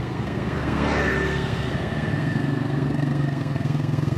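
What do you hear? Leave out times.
Street traffic.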